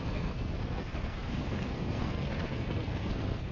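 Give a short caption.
Wind buffeting the microphone of a bike-mounted camera on a fast mountain-bike descent, with tyre rumble and small rattles from the bike on the rough dirt road.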